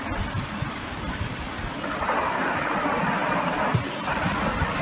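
Steady rushing background noise with no distinct events. It swells a little about halfway through.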